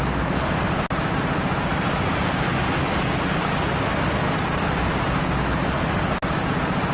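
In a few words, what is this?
ambient noise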